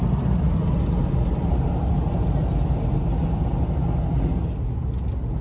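Steady low road rumble heard from inside a car cruising on a freeway: tyre and engine noise through the cabin.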